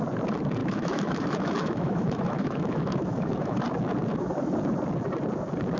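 Aerial fireworks shells launching and bursting in rapid succession, a continuous barrage of booms with many sharp cracks layered over a rumbling wash.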